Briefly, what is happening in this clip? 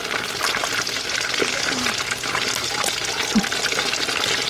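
Eggs frying in hot oil in a wok.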